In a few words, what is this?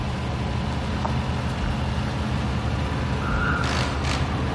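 vehicle engine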